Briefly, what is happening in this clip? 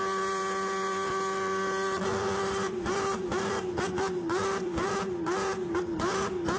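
A small two-stroke engine held flat out, giving a loud, steady high-pitched note.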